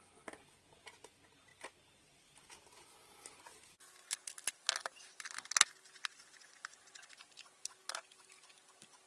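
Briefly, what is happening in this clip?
Plastic case of a Hioki 3030-10 analog multimeter being handled and closed up: scattered clicks and knocks of the back cover and housing.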